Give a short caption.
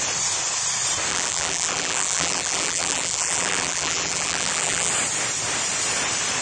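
CNC air-plasma torch driven by a Huayuan LGK 200A power source, cutting mild steel plate with a loud, steady hiss.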